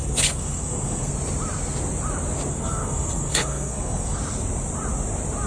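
A bird calling in a run of about seven short calls, one roughly every half second, starting about one and a half seconds in, over a steady low rumble. Two sharp clicks, one near the start and one about three and a half seconds in.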